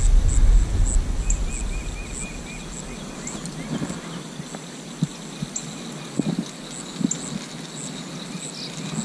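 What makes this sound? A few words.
outdoor ambience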